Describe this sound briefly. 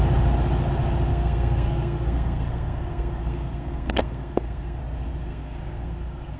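NJ Transit PL42AC diesel-electric locomotive's 16-cylinder EMD 710 two-stroke diesel under load as it pulls a train away, a deep rumble fading steadily as it recedes.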